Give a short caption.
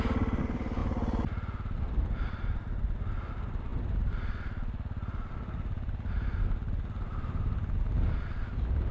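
Adventure motorcycle engine running as the bike rides slowly over a stony riverbed, its speed rising and falling, with stones knocking under the tyres.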